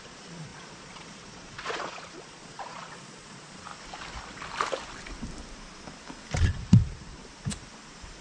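Handling noise of bass fishing from a boat's front deck: a few soft swishes over a steady water-and-air hiss, two heavy thumps on the deck about six and a half seconds in, and a short tongue-click "tsk" about a second later.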